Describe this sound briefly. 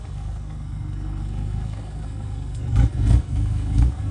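Off-road 4x4 vehicle's engine revving up and falling back again and again, with scattered knocks and clatter.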